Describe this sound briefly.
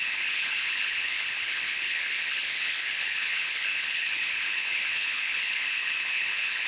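Handheld rotary tool running at high speed with a steady high whine, its small bit grinding against a metal lighter tube. The whine steps slightly in pitch a few times.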